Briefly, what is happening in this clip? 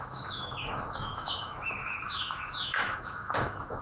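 Water running from a tap in short bursts, with scattered clinks and knocks of kitchenware over a faint steady hum.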